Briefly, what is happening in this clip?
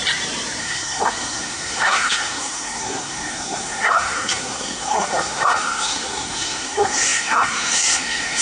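Crows cawing.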